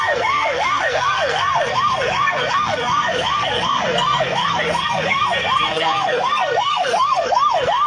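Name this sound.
siren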